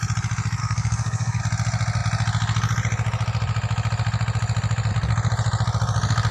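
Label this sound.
tractor engine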